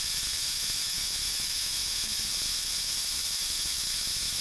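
Pneumatic vacuum brake bleeder hissing steadily on shop air as it draws old brake fluid out through the front caliper's bleed nipple during a brake-fluid flush.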